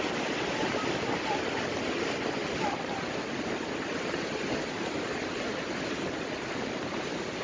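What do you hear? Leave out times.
Mountain stream rushing over rocks in a gorge.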